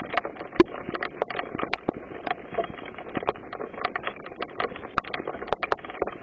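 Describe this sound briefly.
Rain falling steadily, many drops pattering close by over a soft hiss.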